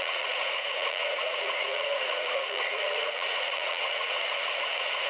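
Steady static hiss from a CB radio's speaker on 27.455 MHz sideband, cut off above and below like a narrow radio channel. A weak, garbled voice surfaces faintly under the noise about halfway through.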